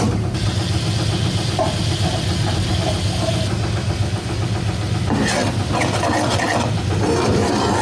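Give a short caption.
A slotted spoon stirring and scraping a thick fried masala around a pot, with clicks and one sharp knock of the spoon against the pot.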